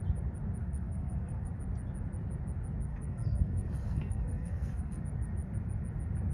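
Outdoor ambience dominated by a steady low rumble. Over it an insect chirps on a high, even pulse about five times a second, and a bird gives two short falling chirps, about three seconds in and near the end.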